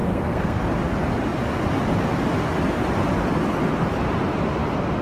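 Steady rushing of sea surf mixed with wind buffeting the phone's microphone.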